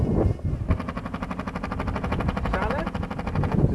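A small motor running with a fast, even rattle. It starts about a second in and stops just before the end.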